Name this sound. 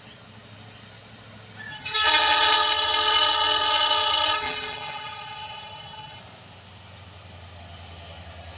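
freight train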